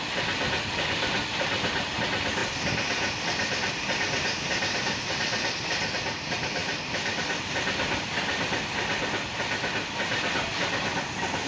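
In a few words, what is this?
freight train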